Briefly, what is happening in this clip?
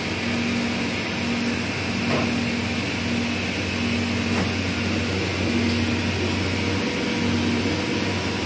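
Steady hum and hiss of an Amada LC1212 laser cutter and its automatic sheet loader running.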